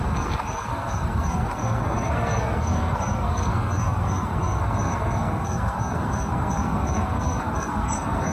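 Insect chirping in an even, high-pitched pulse, about three chirps a second, over a steady low rumble.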